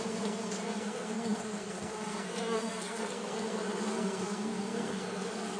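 Honeybee colony buzzing inside a wooden top-bar hive: a close, continuous hum with a steady low pitch.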